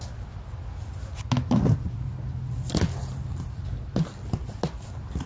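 A handful of short, sharp clicks and knocks from fishing tackle and a bait tub being handled, the loudest about three seconds in.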